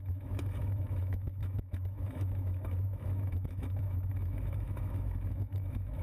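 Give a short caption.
Riding noise of a bicycle picked up by a seat-post-mounted GoPro Hero 2: a loud, steady low rumble from the tyres rolling and the frame vibrating, with many small knocks and rattles as it rides over the pavement.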